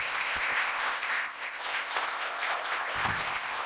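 Audience applauding steadily, a dense patter of many hands clapping at once.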